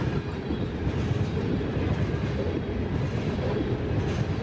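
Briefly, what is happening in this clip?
Freight train of loaded tank cars rolling past at close range, steel wheels clattering over the rail joints with a steady tone above the rumble.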